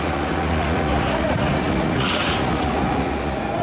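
A football being kicked and bouncing on a hard outdoor court, with a sharp thud about one and a half seconds in. Players' voices call out over a steady background hum.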